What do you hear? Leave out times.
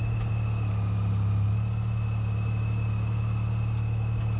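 Side-by-side UTV engine running steadily at a constant speed, with a steady high whine over the engine note.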